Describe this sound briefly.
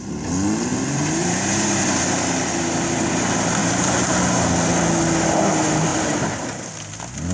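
Lifted Jeep Cherokee XJ's engine revving under load as it crawls through a wooded gully off-road. It comes in two long pushes of rising revs.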